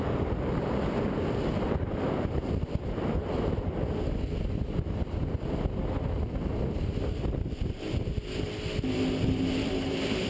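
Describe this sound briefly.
Twin outboard motors driving a rescue boat at speed, mixed with the rush of the churning wake and wind on the microphone.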